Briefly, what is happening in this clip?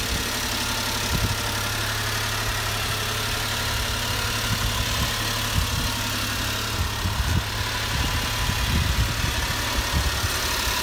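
Honda Acty kei truck's small three-cylinder engine idling steadily with a low, even hum.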